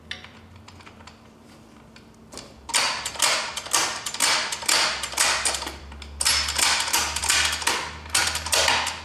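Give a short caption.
Quaife sequential gearbox being shifted by hand through its gears with a test lever.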